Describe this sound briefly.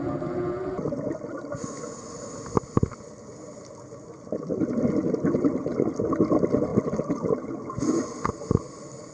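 Scuba diver's breathing through a regulator, heard underwater.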